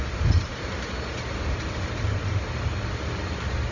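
Steady low rumble on the flight deck of a Boeing 767 taxiing after landing, with one low thump about half a second in.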